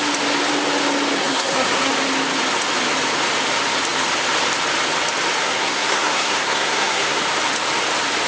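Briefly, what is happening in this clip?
Heavy rain pouring steadily onto a city street and pavement, a dense unbroken hiss of water with no let-up.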